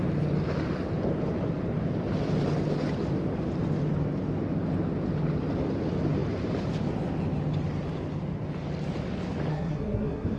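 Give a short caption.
Wind noise on the microphone over the wash of the sea.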